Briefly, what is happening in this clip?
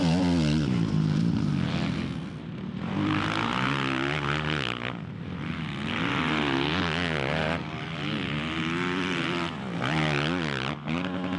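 Kawasaki motocross bike's four-stroke single-cylinder engine revving hard and falling back again and again as the rider accelerates, shifts and rolls off the throttle.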